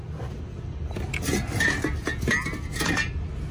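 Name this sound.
washers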